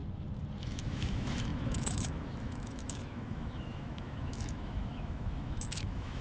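A few coins clinking together in a palm as they are picked through and counted: scattered sharp metallic clinks, the loudest pair about one and a half seconds in, over a low steady rumble.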